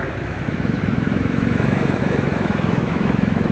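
Motorbike engine running steadily under way, heard from the pillion seat, with a fast, even engine pulse and road noise.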